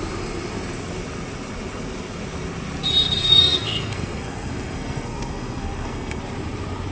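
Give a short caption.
Chicken wings deep-frying in a large iron kadai of bubbling oil over a gas burner, a steady sizzle and burner noise under street background noise.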